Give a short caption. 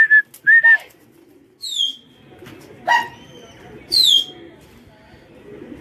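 Birds calling over the rooftops: two quick runs of short, clear whistled notes and several high calls that fall in pitch.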